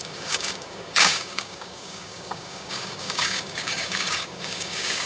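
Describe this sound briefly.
Hands handling the plastic backlight sheets of an opened laptop LCD panel: light rustling and small clicks.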